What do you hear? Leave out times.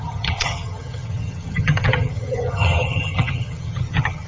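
Typing on a computer keyboard: irregular keystrokes, some in quick clusters of two or three, over a steady low hum.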